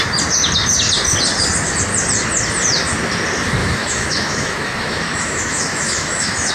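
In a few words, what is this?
bird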